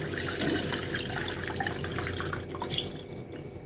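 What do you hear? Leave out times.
Lemon water poured from a steel vessel through a mesh tea strainer into a steel bowl.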